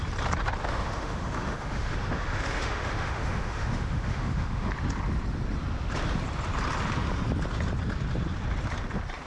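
Wind buffeting a GoPro's microphone during a fast mountain-bike descent, with the tyres crunching over dry, dusty dirt and loose stones and the bike rattling.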